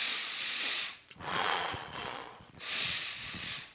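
A man breathing deeply and audibly through his mouth, close to the microphone: three long 'hoo' breaths of about a second each, in a demonstration of slow, deep breathing.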